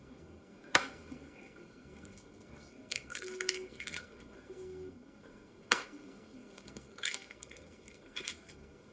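Two eggs cracked open one after the other: a sharp tap about half a second in and again about five and a half seconds in, each followed by brittle crackling as the shell is pulled apart and the egg drops into the bowl.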